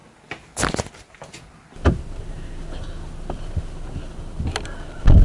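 Inside a parked car: a steady low hum sets in about two seconds in, with small clicks and knocks as people get in, and a heavy low thump near the end.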